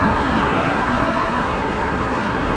Soundscapes > Nature
Street. Morning. Birds. Cars. Ambient
Ambient, Birds, Cars, Morning, Street